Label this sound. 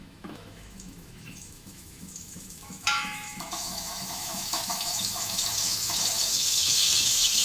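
frying oil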